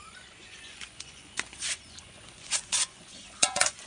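Bangkaew puppies lapping and slurping milk from a shared bowl, heard as a few short wet bursts about a second apart, the last with a brief squeak near the end.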